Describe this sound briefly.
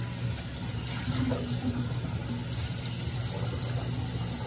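Bathroom sink tap running steadily, with a steady low hum underneath.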